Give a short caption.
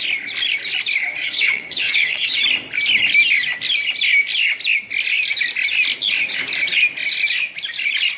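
A group of common mynas calling as they fight: a dense, rapid chatter of short calls packed close together.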